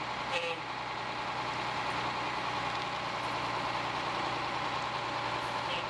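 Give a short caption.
Diesel engine of a 1983 Peterbilt 348 concrete pump truck running steadily as the truck manoeuvres slowly, its low hum swelling and easing. A few brief sharp sounds cut in.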